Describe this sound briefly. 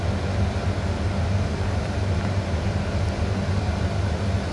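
Steady low mechanical hum of running machinery, even and unchanging throughout.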